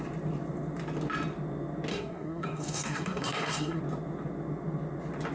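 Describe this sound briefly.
Fresh rose hips pushed by hand from a stainless steel mesh strainer into a metal measuring cup.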